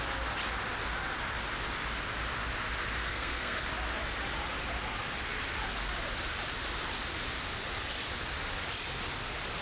Parque de la Ciudadela, Passeig de Picasso, Barcelona, Spain - Parc de la Ciutadella Fountain
Recording of water made during World Listening Day.
18 July 2015, 12:43